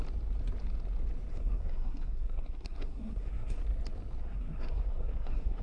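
Vehicle driving up a climb: a steady low rumble of engine and road noise, with scattered small knocks and rattles.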